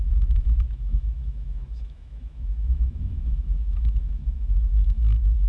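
Uneven low rumble of an off-road vehicle creeping along a deep-snow trail, with a few faint scattered knocks.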